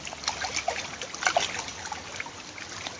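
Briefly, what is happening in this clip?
Tidal river water lapping and trickling at the edge of a gravel bank, in uneven small splashes and crackles over a steady wash.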